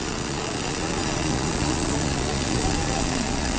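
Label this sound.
crane engine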